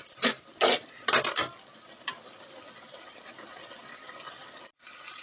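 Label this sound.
spatula in pan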